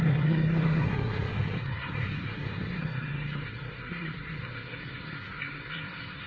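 Small motorcycle engine running as it rides past and away, its low hum fading steadily.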